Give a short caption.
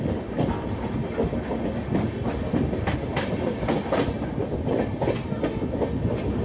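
Passenger coach wheels running on the rails, heard from an open doorway of the moving train.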